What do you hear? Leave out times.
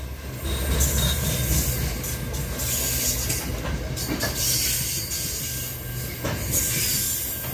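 Freight train of covered hopper wagons rolling past close by: a steady low rumble of wheels on rail, with high rushing noise that swells and fades as the wagons pass and occasional sharp clicks at the rail joints.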